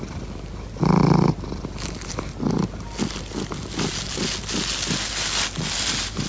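Oriental cat purring in slow, breath-long pulses, the loudest about a second in, then a clear plastic bag crinkling and crackling under the cat as it presses its head and paws into it, busiest near the end.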